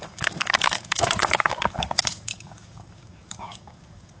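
Doberman scrabbling at and grabbing a plastic ball on dry grass: a rapid, dense run of crunching and clicking for about three seconds, trailing off to a few faint clicks as the dog runs off with the ball.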